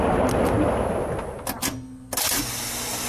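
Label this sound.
mouse click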